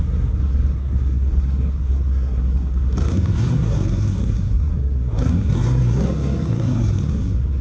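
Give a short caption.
Motorcycle engine running through its stock exhaust mufflers: idling steadily.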